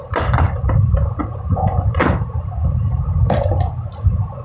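Hands handling a phone's cardboard retail box and its inner tray with the charger and cable: a few sharp clicks and knocks, the clearest ones near the start, about two seconds in and about three and a half seconds in.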